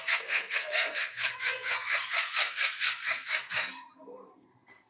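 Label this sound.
robot motor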